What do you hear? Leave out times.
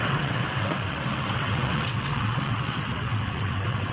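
Steady rumble of motor vehicle engines and road traffic, with a few sharp clicks.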